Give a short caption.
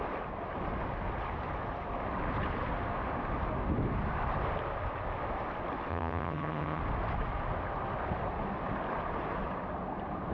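Water rushing down a WhiteWater West open-flume water slide as a tube rides down it, a steady, loud noise, with wind buffeting the microphone.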